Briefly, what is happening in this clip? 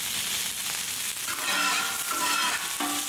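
Sausage patties sizzling steadily on a hot steel Camp Chef flat-top griddle.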